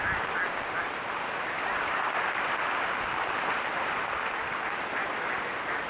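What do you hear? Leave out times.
Mallards quacking in runs of quick calls over a steady background hiss.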